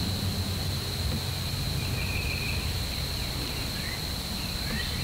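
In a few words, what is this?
songbird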